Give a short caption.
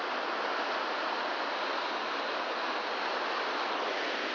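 Heavy rain pouring onto a translucent roof overhead.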